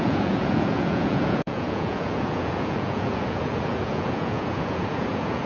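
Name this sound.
river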